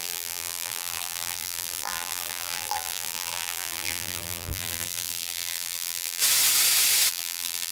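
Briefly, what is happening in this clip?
Gloved hands squishing and mixing marinated beef short ribs in a bowl, a wet, irregular squelching.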